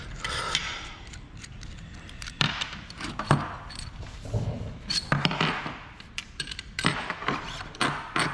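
Metal hand tools and a measuring bar clinking, clicking and knocking as they are handled and set against an aluminium manual-transmission case: a scattered series of sharp, irregular strikes.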